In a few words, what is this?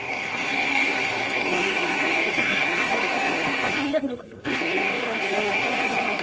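mixer grinder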